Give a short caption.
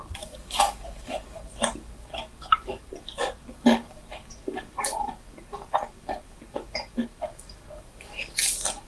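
Close-miked chewing of crispy battered Korean fried food (twigim).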